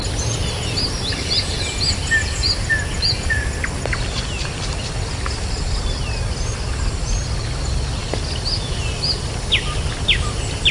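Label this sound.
birds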